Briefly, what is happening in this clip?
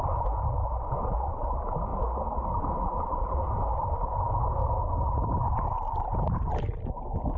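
Muffled underwater rush and churn of pool water as a swimmer flutter-kicks with swim fins, heard through a submerged camera.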